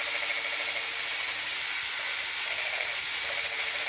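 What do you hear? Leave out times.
Electric angle grinder running, its motor pitch repeatedly sagging and recovering as a wooden dowel is pressed against it under load.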